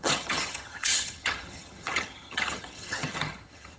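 Pages of a picture book being handled and turned: several short paper rustles, with a sharp click about a second in.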